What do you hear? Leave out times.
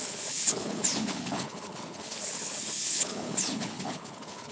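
Automatic bag handle-attaching machine cycling.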